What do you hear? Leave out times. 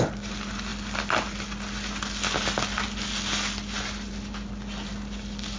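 Plastic bubble wrap crinkling and rustling as a wrapped item is unwrapped by hand.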